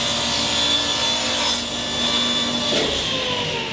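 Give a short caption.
Table saw running, faint, while a mitre sled carrying a workpiece is pushed through the blade.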